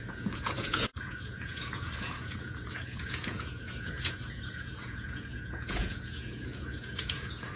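Maltese dog licking and eating soft, ripe persimmon flesh from a hand: faint, scattered wet clicks of lapping and mouthing, with a brief dropout about half a second in.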